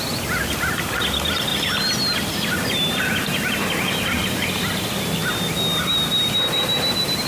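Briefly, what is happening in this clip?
Distant wild turkey gobbler gobbling several times.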